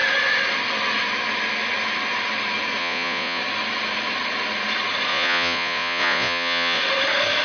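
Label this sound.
band saw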